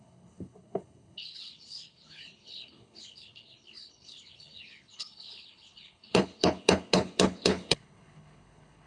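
A small hammer tapping the steel handle pin of a watchmaker's vise screw: seven quick, sharp taps about four a second, the loudest sound here. Before them, birds twittering for several seconds, with two light clicks of metal parts near the start.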